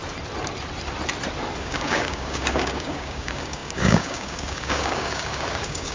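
Horse walking over leaf-covered forest ground: soft, irregular hoof falls and rustling, with one louder thump about three and a half seconds in.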